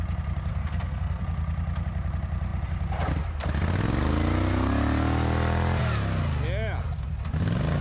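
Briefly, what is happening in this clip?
Small garden-tractor engine running hard and being revved up and back down several times.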